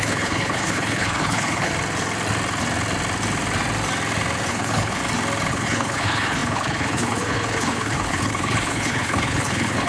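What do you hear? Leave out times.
Small engine of a chain-driven Jacobsen utility vehicle running steadily as the vehicle drives along.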